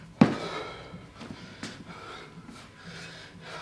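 A man breathing hard during a kettlebell clean and lunge: one sharp breath out about half a second in, then fainter, shorter breaths.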